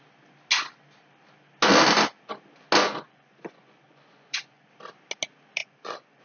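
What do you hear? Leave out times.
Scattered sharp clicks of a computer mouse.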